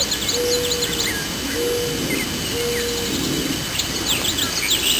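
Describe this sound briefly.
Wild birds singing.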